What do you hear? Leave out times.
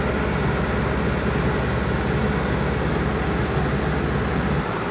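Bitelli BB650 asphalt paver's diesel engine running steadily.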